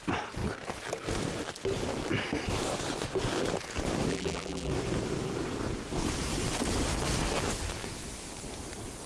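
Hunting skis sliding downhill over snow: a steady hiss with scattered clicks and crackles in the first few seconds. The hiss swells about two-thirds of the way in as the skis kick up a spray of snow.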